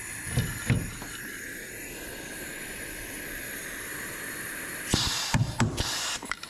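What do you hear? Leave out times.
Air-powered rivet gun hissing steadily while it sets a rivet and pulls the panel in tight.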